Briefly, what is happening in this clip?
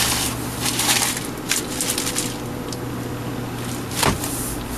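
Handling noises from opening a plastic bubble mailer: the padded envelope crinkling and being cut with scissors.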